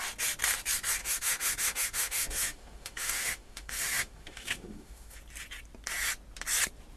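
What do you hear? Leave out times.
Small model-kit parts being rubbed and scraped on a workbench.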